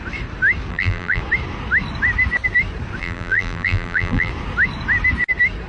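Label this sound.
whistling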